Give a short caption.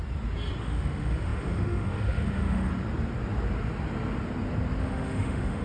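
Steady engine and road rumble heard from inside a moving bus in slow roadway traffic, with a few brief, faint high-pitched tones.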